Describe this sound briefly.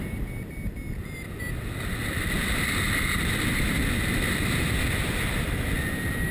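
Airflow buffeting the microphone of a camera on a paraglider in flight, a steady rumbling rush that swells and eases. A thin high tone comes and goes over it, sliding up and down in pitch.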